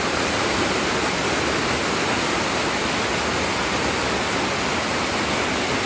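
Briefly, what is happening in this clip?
Small waterfall cascading over rocks into a deep pool.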